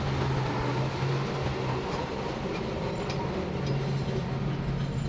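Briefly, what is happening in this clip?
Heavy diesel dump truck engines running with a steady low drone and mechanical rattling.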